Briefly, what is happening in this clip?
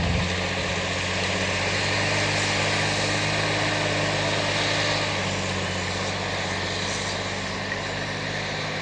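John Deere 8520 tractor's six-cylinder diesel running steadily under load while pulling a five-furrow reversible plough through the soil.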